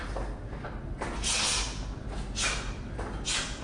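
A boxer's sharp exhalations as he punches and ducks: three short, loud hissing breaths, the first about a second in, the others roughly a second apart.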